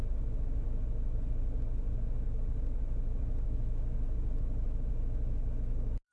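Loud, steady low rumble of a truck on the move, heard from the cab. Near the end it cuts off abruptly and an ambulance siren starts up, its tone falling.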